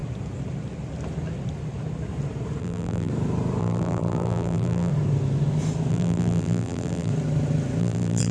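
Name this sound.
vehicle engine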